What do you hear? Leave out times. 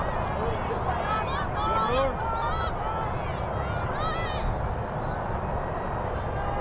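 Girls' voices calling and shouting during lacrosse play.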